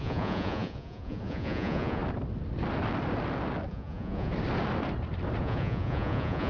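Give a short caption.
Wind buffeting the microphone while a snowboard slides and scrapes over packed, groomed snow on a downhill run, the hiss swelling and easing with each turn.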